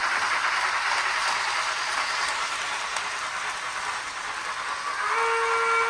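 Model steam locomotive of the Fleischmann class 86 tank engine, its sound playing a steady running hiss. About five seconds in, a steam whistle sounds and is held long.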